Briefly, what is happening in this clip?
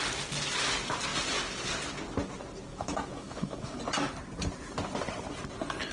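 Cardboard trading-card box being handled and opened by hand: scattered rustling and scraping with a few sharp clicks.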